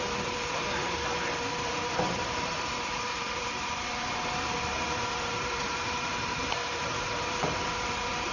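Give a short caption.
Wheelbarrow tray edge-curling machine running.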